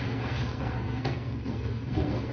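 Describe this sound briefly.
A sponge being rubbed in a few strokes over ceramic wall tiles, spreading cleaning product, with a steady low hum underneath.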